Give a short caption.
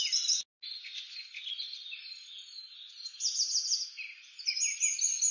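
Outdoor chorus of small animal calls, chirping birds with frogs among them, made of many overlapping high chirps and short calls that swell in louder stretches.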